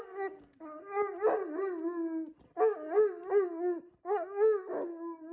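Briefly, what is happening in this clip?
Great Pyrenees dog 'singing': a string of about six long howls, each opening with a wavering, yodel-like rise and fall and settling into a held, steady note, with short breaths between them.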